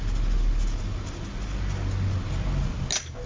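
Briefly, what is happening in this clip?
Pencil lead scratching across a sheet of paper as a line is drawn, over a low rumble.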